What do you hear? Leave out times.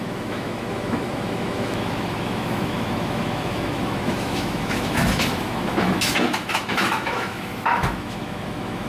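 Steady hum of dining-room ambience.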